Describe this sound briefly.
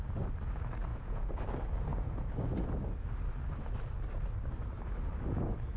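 Wind buffeting the microphone of a fat bike moving fast over a snowy trail: a steady low rumble with scattered knocks and rattles as the bike goes over bumps.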